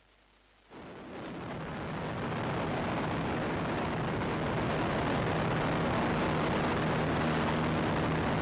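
Wind rush and the droning engine of a small skydiving plane, heard at its open door. It fades in from near silence about a second in, then runs steadily.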